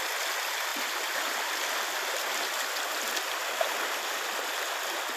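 River current rushing past, a steady even wash of running water.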